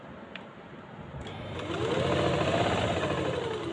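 Sewing machine stitching through satin saree fabric: it starts about one and a half seconds in, speeds up with a whine rising in pitch, then slows and falls in pitch as it comes to a stop at the end.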